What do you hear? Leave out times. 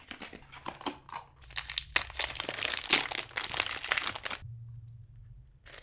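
A YJ YuChuang V2 M magnetic 5x5 speed cube being turned quickly by hand: a rapid, continuous run of plastic clicking and clacking as its layers turn. It turns fast and smoothly.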